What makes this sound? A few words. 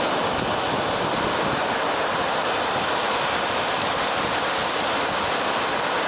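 ocean surf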